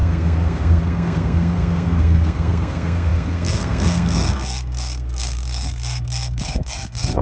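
Boat engine running over the rushing, churning wake. About four and a half seconds in this gives way to a big-game fishing reel being cranked: a rhythmic rasping of about three strokes a second over a lower, steady engine note.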